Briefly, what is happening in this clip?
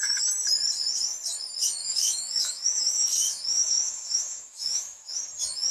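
Small birds chirping and twittering continuously in a high, busy chatter, with a few light clicks of a metal spoon.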